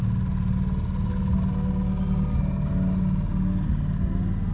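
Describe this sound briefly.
A canal boat's inboard engine running steadily at low speed close by, a deep, even rumble.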